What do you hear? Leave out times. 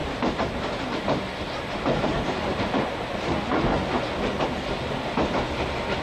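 Interior of a JNR old-type passenger coach on the move: the wheels clack irregularly over rail joints above a steady running rumble.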